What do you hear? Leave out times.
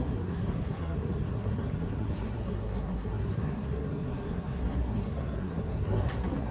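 Interior of a 2008 New Flyer D40LF diesel city bus under way: a steady low rumble of engine and road noise.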